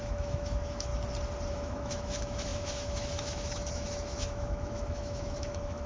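Hens dust bathing in dry dirt: faint scratching and rustling in the soil with a few light clicks, over a steady hum and a low rumble.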